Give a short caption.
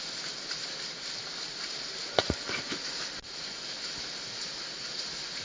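Steady rushing of the underground Neglinka river's water through its collector tunnel.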